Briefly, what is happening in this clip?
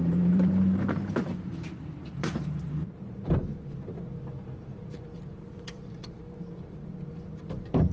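Car sounds.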